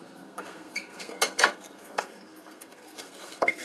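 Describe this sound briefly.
Irregular sharp clinks, taps and scrapes of hand tools against ceramic floor tiles during tile setting, some in quick clusters.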